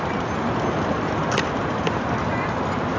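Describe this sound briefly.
Hoofbeats of a pair of carriage horses trotting on a sandy arena surface, heard over a steady outdoor background.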